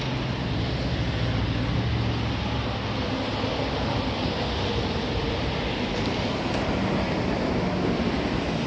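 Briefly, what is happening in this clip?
A car engine idling steadily.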